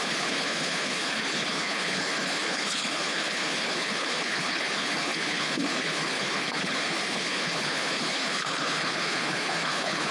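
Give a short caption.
Shallow rocky creek rushing steadily.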